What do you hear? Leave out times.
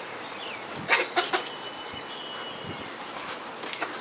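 A juvenile rooster attempting a crow.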